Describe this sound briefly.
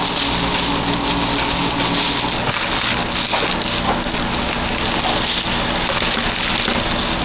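Food-preparation work: irregular sharp clicks and knocks over a steady machine hum.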